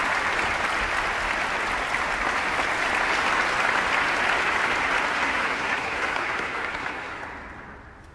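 Large concert-hall audience applauding, a dense steady clatter of clapping that dies away over the last two seconds.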